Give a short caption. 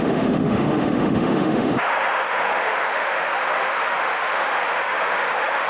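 Sea wind buffeting the microphone over waves breaking on rocks.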